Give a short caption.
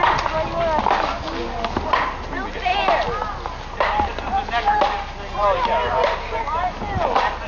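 Rotten log being worked apart by hand: irregular knocks and crunches of punky wood, with children's voices chattering in the background.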